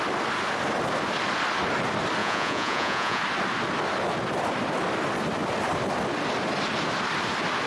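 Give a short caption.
Twin-engine widebody cargo jet's engines at takeoff thrust during liftoff and initial climb: a steady, even rushing noise, mixed with wind buffeting the microphone.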